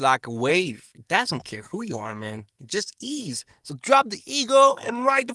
Speech > Solo speech
Surfer dude - drop the ego and ride the flow with respect
Subject : Recording my friend going by OMAT in his van, for a Surfer like voice pack. Date YMD : 2025 August 06 Location : At “Vue de tout Albi” in a van, Albi 81000 Tarn Occitanie France. Shure SM57 with a A2WS windshield. Weather : Sunny and hot, a little windy. Processing : Trimmed, some gain adjustment, tried not to mess too much with it recording to recording. Done inn Audacity. Some fade in/out if a one-shot. Notes : Tips : Script : Maybe it’s just like a wave. It doesn’t care who you are, man. It just is. So drop the ego and ride the flow with respect.
In-vehicle, Surfer, France, August, Tascam, English-language, philosophical-bro, VA, Single-mic-mono, Mono, 2025, Male, Adult, ego, Voice-acting, FR-AV2, sentence, mid-20s, 20s, Dude, Cardioid, RAW, A2WS, SM57